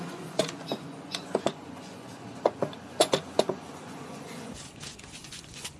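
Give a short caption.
Hand mixing wet flour into porotta dough in a large metal bowl: irregular sharp clicks and knocks, some ringing briefly, as the hand and dough strike the bowl.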